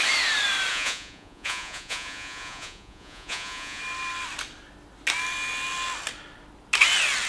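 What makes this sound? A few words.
drill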